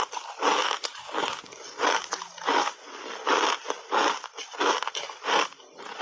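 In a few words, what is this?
ice chewing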